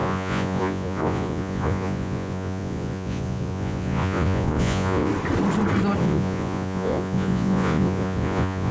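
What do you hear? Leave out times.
Steady low rumble and wash aboard a boat on choppy open sea.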